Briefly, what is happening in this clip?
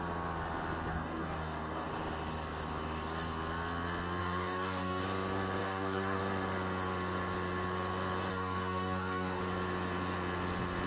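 Engine of a moving road vehicle running steadily as it drives along.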